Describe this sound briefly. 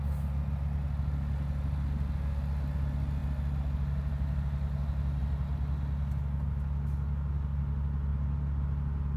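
Scania G 480 hooklift truck's inline-six diesel engine running steadily at low revs as the truck pulls slowly away, with a few faint clicks over it.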